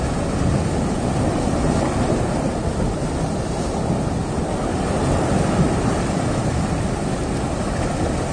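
Sea waves washing against rocks at the shoreline, with wind buffeting the microphone: a steady, low rushing wash with no separate impacts.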